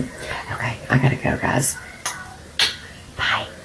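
Phone handled while it films, giving a few sharp clicks, the loudest about three seconds in, with a faint low murmur of voice between them.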